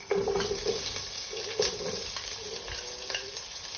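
Chopped onion sizzling in hot oil in a frying pan, stirred with repeated scraping strokes of the utensil across the pan.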